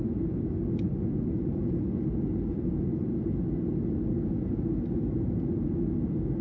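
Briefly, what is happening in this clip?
Steady low rumble inside the cabin of a Boeing 737-800 airliner in flight: its CFM56-7B jet engines and the rush of air, unchanging in level.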